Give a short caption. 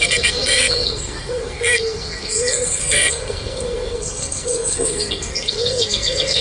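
Wild birds singing and calling in waterside trees.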